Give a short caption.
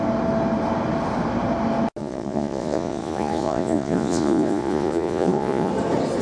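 Passenger train running, with a steady rumble and a held hum. After a break, a London Underground train.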